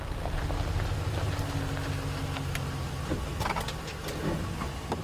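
Ram pickup's Hemi V8 engine running with a steady low rumble. Several sharp clicks and ticks come over it in the second half.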